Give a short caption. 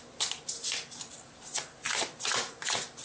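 A deck of tarot cards being shuffled by hand.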